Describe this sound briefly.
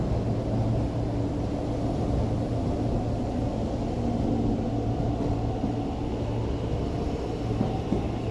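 East Rail Line electric train running at the platform: a steady rumble with a faint low motor hum.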